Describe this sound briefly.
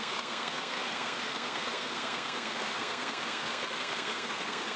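Small creek cascade spilling over rocks into a pool: a steady rush of water.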